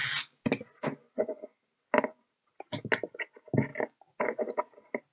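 Hook-and-loop fastener strap being fed through the slots of a battery holder plate by hand: a short hiss of the strap sliding just after the start, then irregular small scratches, taps and clicks as the strap and plate are handled.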